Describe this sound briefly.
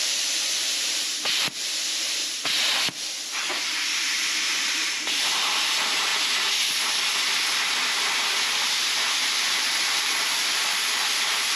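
Bestarc BTC500 plasma cutter, fitted with a pilot-arc torch, cutting through steel plate: a loud, steady hiss from the plasma arc and its air blast.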